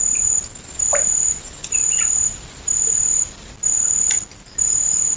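Insects chirping in a steady rhythm: high, even trills about half a second long, repeating roughly once a second, over a fainter continuous high whine.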